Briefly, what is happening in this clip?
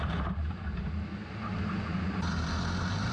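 Onboard sound of a 250-class intermediate outlaw kart engine racing on a dirt oval.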